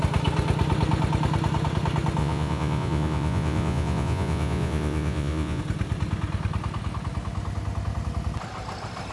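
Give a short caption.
Diesel engine running with a steady, rapid chug.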